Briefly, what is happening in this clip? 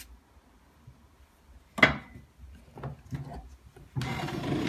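Kitchen knife on a wooden cutting board while tomatoes are cut.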